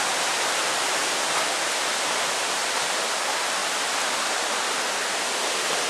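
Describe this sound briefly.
Steady rushing noise that eases slightly over time.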